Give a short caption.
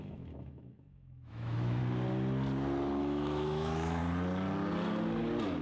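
Tuned BMW M2 Competition's twin-turbo straight-six, decatted, with TTE740 turbos and an Akrapovic exhaust.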